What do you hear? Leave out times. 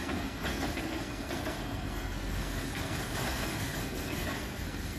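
Freight train of autorack cars passing close by at speed: a steady rumble with a rapid clatter of wheels over the rails.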